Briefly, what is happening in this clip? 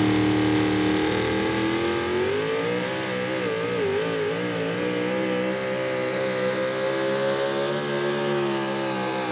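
Supercharged engines of Pro Modified 4WD pulling trucks running at high revs under full load while dragging a pulling sled.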